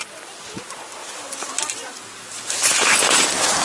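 A few faint ticks, then from about three seconds in a louder rustling and scuffing of tent fabric and plastic sheeting as someone climbs into the tent.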